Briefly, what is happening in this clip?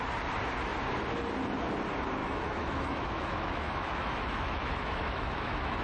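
Lufthansa Boeing 747-8's four GEnx-2B turbofans at take-off thrust: a loud, steady jet roar with a deep rumble as the airliner lifts off and climbs.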